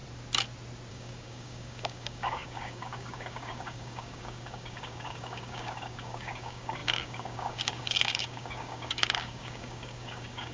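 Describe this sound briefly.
Plastic Lego parts of a candy machine mechanism clicking and rattling as it is worked by hand: scattered single clicks and a few short rattles, over a steady low hum.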